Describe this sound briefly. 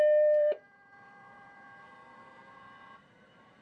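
Macintosh 512K startup beep.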